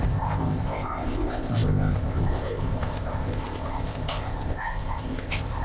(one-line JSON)
{"title": "nikkō, tōshō-g shrine, walkway", "date": "2010-08-22 16:35:00", "description": "moving on the walkway from the shrine approaching the monk temple listening to the temple bell coming closer\ninternational city scapes and topographic foeld recordings", "latitude": "36.76", "longitude": "139.60", "timezone": "Asia/Tokyo"}